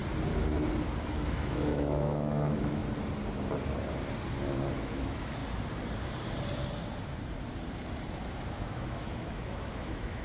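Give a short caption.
Busy city street ambience at night: a steady hum of road traffic with a murmur of people.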